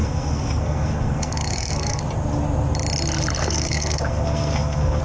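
Spinning reel being cranked to retrieve a small bass, a quick whirring rattle in two short spells about a second apart, over a steady low rumble.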